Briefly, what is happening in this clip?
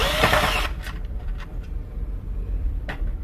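Cordless drill-driver backing out the three screws that hold a sandwich toaster's grill plate.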